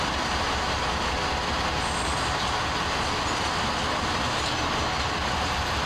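KiHa 58 diesel railcar train rolling slowly along the platform: a steady, loud drone of its diesel engines and wheels on the rails.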